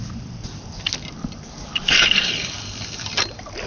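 Fishing rod and reel being handled: three sharp clicks and a short rushing burst about two seconds in.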